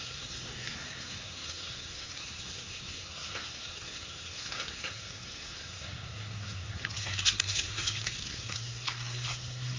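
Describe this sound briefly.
Chicken skin frying in its own fat in a frying pan over a small wood fire: a steady sizzle.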